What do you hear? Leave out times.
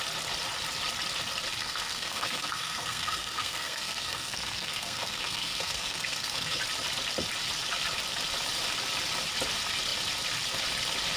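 Battered fillet pieces deep-frying in hot oil: a steady, even sizzle with a few faint pops.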